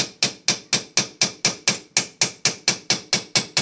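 Small ball-peen hammer tapping a steel chisel against a rivet on a Saiga 12 receiver, about four quick, sharp, ringing metal strikes a second, steady throughout and stopping suddenly at the end. The chisel is breaking off the drilled-out head of a trigger-guard rivet so it can be punched out.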